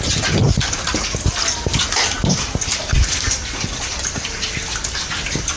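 Pigs feeding at a concrete trough of food scraps: irregular wet chewing and snuffling clicks, with a few short, low grunts in the first half.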